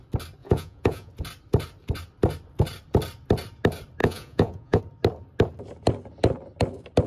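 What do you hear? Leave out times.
Heavy meat cleaver chopping goat meat into mince on a wooden log chopping block.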